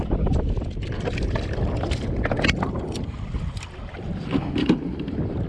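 Wind buffeting the microphone on a kayak on choppy water, a steady low rumble, with a few light knocks and clicks of handling around the middle.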